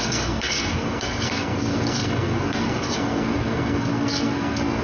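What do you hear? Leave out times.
Metal spoons and forks clinking and scraping against plates at irregular moments as two people eat, over a steady low hum.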